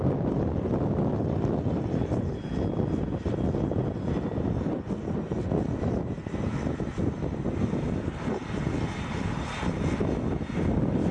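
John Deere 8345RT tracked tractor's diesel engine working under load as it pulls a plough through stubble, a steady low rumble as it comes closer.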